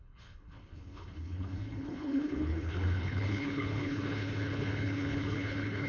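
Delta 14-inch band saw switched on at its VFD control, a few clicks and then the motor and blade spinning up, rising in pitch over about two seconds and then running steadily with a thin high whine.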